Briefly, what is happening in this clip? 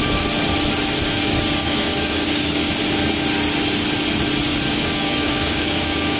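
Holztek PRO-R1AF CNC nesting router running: a steady rushing machine noise with a low steady hum under it.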